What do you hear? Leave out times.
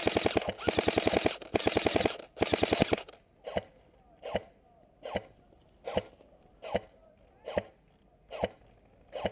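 Airsoft guns firing.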